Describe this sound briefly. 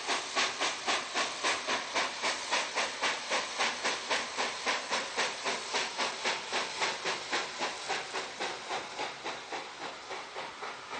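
Steam cog locomotive No. 4 of the Manitou and Pike's Peak Railway, built by Baldwin in 1897, working with hissing steam and exhaust chuffs.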